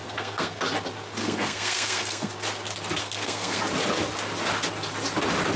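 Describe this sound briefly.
Irregular knocks, clicks and rattles, some in quick clusters, over a steady low hum.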